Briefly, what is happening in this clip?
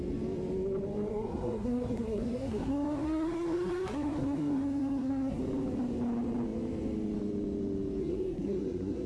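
Sportbike engine heard from the rider's seat with wind rush.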